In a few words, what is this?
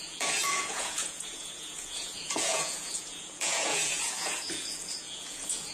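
spoon and pot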